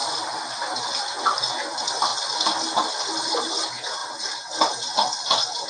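A bathroom sink tap running steadily, with irregular splashes and small knocks in the water; it comes on suddenly at the start.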